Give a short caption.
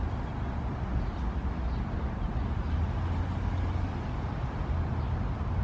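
Steady low rumble with a hiss above it: outdoor background noise, with a few faint ticks.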